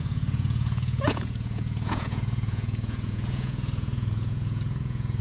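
A small engine, just started, running steadily at idle with an even low hum. Two brief clicks sound about one and a half and two and a half seconds in.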